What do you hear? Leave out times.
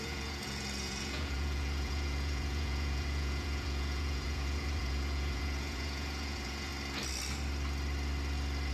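AGT NT18K mini excavator's engine running steadily while the hydraulics work the boom, arm and bucket. The engine note shifts several times as the controls are worked, and a few sharp knocks come through along the way.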